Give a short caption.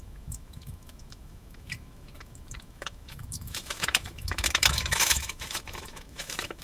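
Plastic piping bags of slime glue crinkling as they are handled, cut and squeezed into a glass bowl.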